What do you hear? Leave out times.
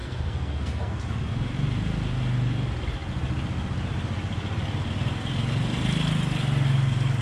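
An engine running close by.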